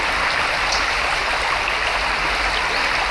Ammerhof, Tübingen, South-Germany - Ammer near Tübingen
small river (Ammer), some birds, falling nut.
14 September 2019, 16:06